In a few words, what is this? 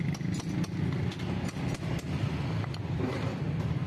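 hammer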